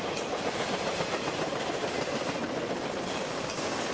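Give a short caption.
Canadian Pacific double-stack container freight train rolling past at speed: a loud, steady rumble of steel wheels on rail with the clickety-clack of wheels over the rail joints.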